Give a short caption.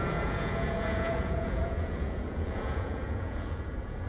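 Boeing 777-300ER's twin GE90 turbofans at take-off thrust as the jet climbs out and passes overhead.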